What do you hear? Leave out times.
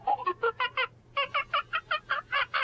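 Crackin' Up Coco Monkey plush toy chuckling and chattering in baby-monkey sounds from its built-in speaker as it dances and spins.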